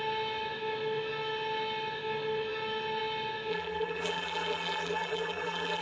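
A steady, unwavering held tone with overtones from the video's soundtrack, like a long whistle; a hiss joins it about four seconds in.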